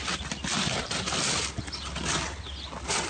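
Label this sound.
footsteps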